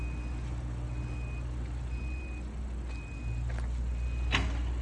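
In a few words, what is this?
skid steer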